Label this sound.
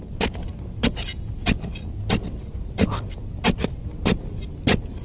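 spade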